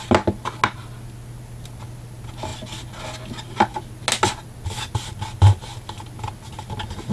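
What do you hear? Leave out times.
Cardstock on a cardboard box being pressed and smoothed into the corners by hand: scratchy paper rubbing and scattered light taps and clicks.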